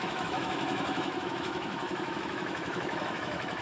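An engine running steadily at idle with a fast, even throb.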